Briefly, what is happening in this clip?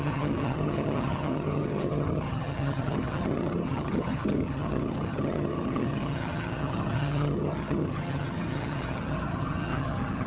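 Yamaha WR450F dirt bike's single-cylinder four-stroke engine being ridden, its pitch rising and falling with the throttle, with scattered knocks and clatter from the bike on rough ground.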